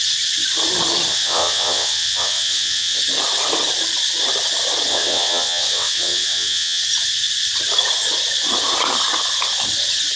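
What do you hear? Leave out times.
A steady, high insect chorus from the forest.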